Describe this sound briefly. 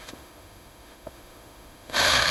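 Handling noise on the camera.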